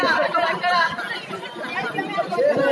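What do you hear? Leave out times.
Voices talking throughout.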